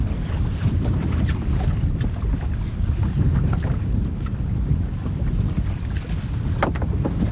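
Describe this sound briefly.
Wind buffeting the microphone on open water, a steady low rumble, with scattered light knocks and splashes from the boat and net.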